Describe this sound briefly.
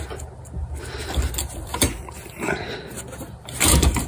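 Flathead screwdriver prying at a stuck plastic quick-connect fuel line fitting on a fuel pump module: scattered clicks and knocks of tool on plastic.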